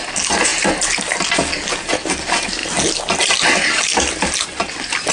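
Wet eating sounds: fingers squishing and scraping rice and daal on metal plates, with chewing and mouth noises, as a run of short irregular clicks and squelches.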